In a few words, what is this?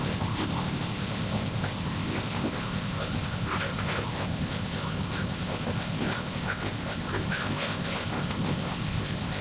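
pastel stick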